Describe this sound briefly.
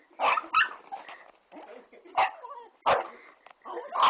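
A dog barking repeatedly at a chicken it is squaring off with: about a dozen short, sharp barks at uneven intervals, with quieter yelps between them.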